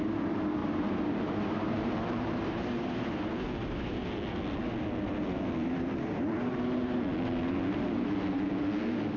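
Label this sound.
motocross bike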